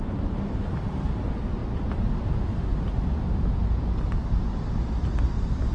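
City street ambience: a steady low rumble of road traffic with wind noise on the microphone, and a few faint ticks.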